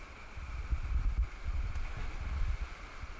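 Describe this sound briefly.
Small stream cascade pouring over rocks into a pool: a steady rush of water, with irregular low buffeting from wind on the microphone.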